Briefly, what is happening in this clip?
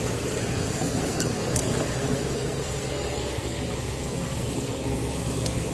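Dump truck's diesel engine running steadily as the truck creeps forward with its tipper bed raised, spreading a load of soil.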